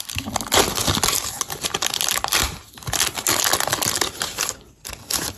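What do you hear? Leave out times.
A pack of 1991 Score football cards being torn open.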